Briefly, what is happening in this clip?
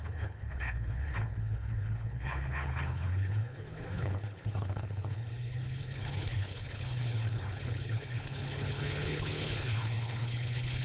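Skoda Fabia RS rally car's tuned 1.9 TDI four-cylinder diesel engine running hard at speed, its pitch stepping at gear changes.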